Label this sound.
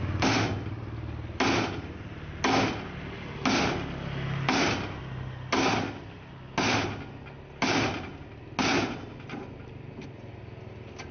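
metal striking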